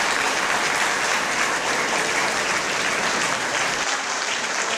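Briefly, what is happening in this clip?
Audience applauding.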